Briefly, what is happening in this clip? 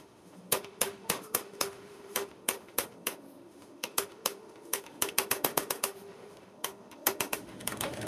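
Hammer striking a pointed punch held against the seal of an old wheel hub bearing clamped in a vise.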